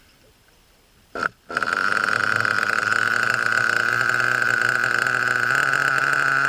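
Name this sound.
nitro RC engine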